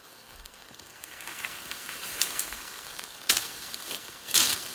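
Footsteps pushing through wet forest undergrowth, with leaves swishing against the body at about one step a second, the strokes growing louder near the end, over a steady hiss of rain.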